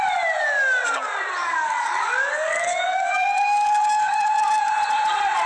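A siren wailing. Its tone holds high, drops slowly over about two seconds, sweeps back up and holds, then begins to fall again near the end.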